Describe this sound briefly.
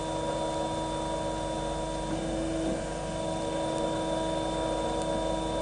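Hydraulic power unit running steadily, a hum with a thin whine.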